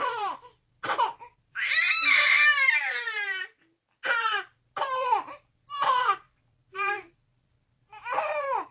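An infant and a young girl laughing together in a string of short, high squeals, each falling in pitch, with one longer, louder laugh about one and a half seconds in.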